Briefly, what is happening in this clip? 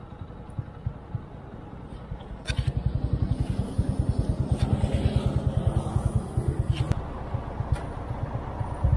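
Motorcycle engine running in city traffic.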